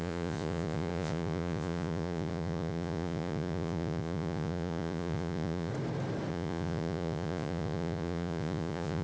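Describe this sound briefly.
Embraer 175's twin turbofan engines heard from inside the cabin during the takeoff roll.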